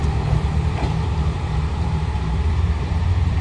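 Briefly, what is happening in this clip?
Diesel engines of JR Kyushu KiHa 200 series railcars running at a station platform: one railcar idles steadily while the other throttles up and pulls away.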